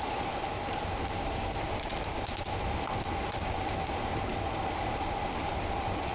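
Steady hiss of a lit camping lantern, with scattered small clicks and taps, most of them in the middle, as cups are set down on a wooden table.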